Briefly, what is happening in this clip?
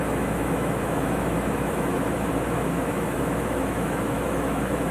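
Steady, loud drone of drilling rig machinery, a constant mechanical noise with several steady hum tones and no breaks.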